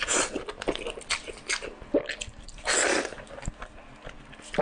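Biting into and chewing chili-glazed grilled ribs: a run of wet, crunchy bites, the loudest about three seconds in.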